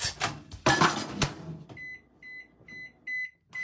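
Microwave oven keypad beeping as its buttons are pressed: a quick run of about five short, high beeps, keying in 911. Before the beeps, for about a second and a half, there is noisy clatter and rustling.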